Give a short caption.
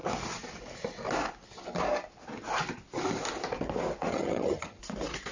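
A cardboard product box being opened by hand: plastic wrap crinkling and tearing, cardboard rustling and scraping, with many sharp clicks and taps.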